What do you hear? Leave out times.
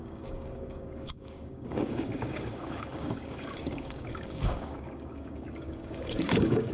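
Handling noises aboard a fishing boat.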